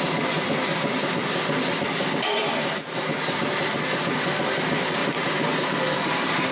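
A power hammer running idle between blows: a steady mechanical running with faint, evenly spaced ticks.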